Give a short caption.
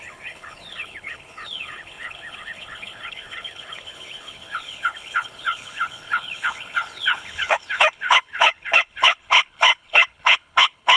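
Turkey calling.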